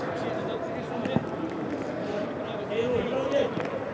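Pitch-side sound of a football match in an almost empty stadium, with no crowd: faint shouts from players and a single sharp knock of the ball being struck about one and a half seconds in.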